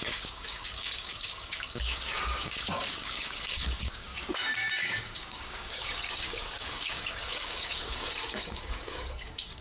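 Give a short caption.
Tap water running into a sink as a raw leg of lamb is rinsed under it, the splash shifting as the meat is moved in the stream.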